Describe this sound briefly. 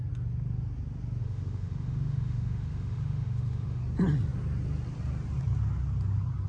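Steady low mechanical rumble like a running engine.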